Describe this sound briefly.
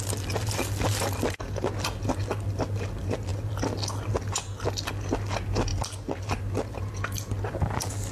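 A person biting and chewing cooked octopus tentacles in thick spicy sauce.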